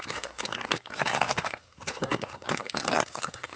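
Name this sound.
plastic packaging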